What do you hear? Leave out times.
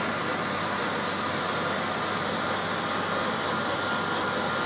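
Fire truck engines driving their water pumps at a steady speed, with the rush of water jets from the roof-mounted monitors. The noise is even and unbroken, with a steady whine running through it.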